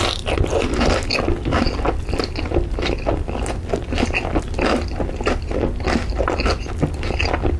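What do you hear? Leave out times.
Close-miked biting, crunching and chewing of Korean sweet-spicy sauced fried chicken drumsticks, the crisp glazed coating crackling with each bite.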